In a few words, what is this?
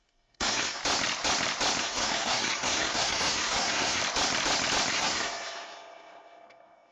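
pistol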